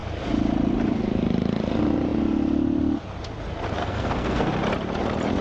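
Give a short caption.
Motorcycle engine pulling hard in three bursts as the throttle is opened and eased off.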